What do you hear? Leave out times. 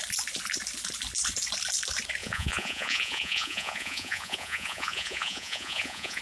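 Small fountain jets splashing and trickling steadily into a pond.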